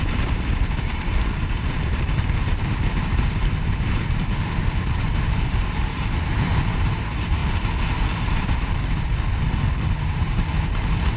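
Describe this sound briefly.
Sport motorcycle cruising at road speed: a steady low rush of wind on the bike-mounted microphone with the engine running underneath.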